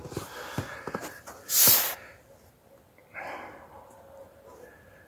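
A person sniffing sharply about one and a half seconds in, then a softer breath out about a second and a half later, with a few faint clicks before.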